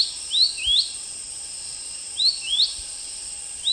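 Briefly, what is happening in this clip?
Nature ambience that starts suddenly: a steady high insect drone, crickets by the tags, with a bird's short rising chirps coming in four pairs.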